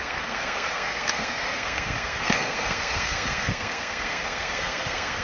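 Swollen, fast-flowing river rushing in a steady hiss, with wind buffeting the microphone in low gusts and two brief clicks, about a second and a half and two seconds in.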